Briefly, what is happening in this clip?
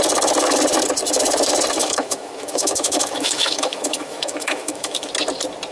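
Metal clinking and rattling of hand tools and bolts at a front wheel hub as its mounting bolts are fitted, with runs of rapid ticks.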